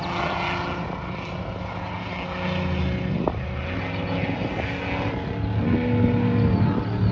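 Engines of off-road race vehicles running hard, their pitch stepping up and down with throttle and gear changes.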